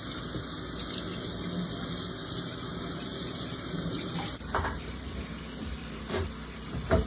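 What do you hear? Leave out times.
Kitchen tap running into a stainless steel sink while vegetables are rinsed under the stream. The rush of water gets louder and softer as hands and produce move in and out of it.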